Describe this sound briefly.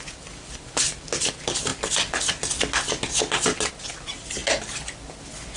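A Light Seer's Tarot deck being shuffled by hand: an irregular run of soft card clicks and flutters, with a few short pauses.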